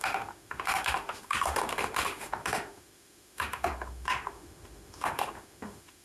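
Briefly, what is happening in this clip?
Typing on a Lofree mechanical keyboard.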